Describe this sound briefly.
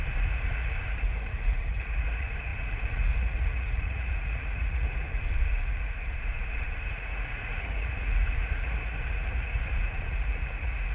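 A vehicle driving steadily along a dirt road, heard from a camera mounted outside beside the side mirror. The sound is a continuous low rumble of road and engine noise with wind buffeting the microphone.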